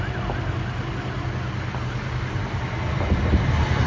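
Level crossing warning alarm yelping, a rising-and-falling tone repeating about three times a second that fades after a couple of seconds, over the low rumble of an approaching passenger train. The rumble grows louder near the end, with knocks and clatter as the train comes alongside.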